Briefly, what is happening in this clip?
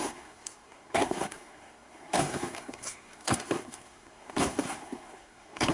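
A sword striking a coffin lid again and again.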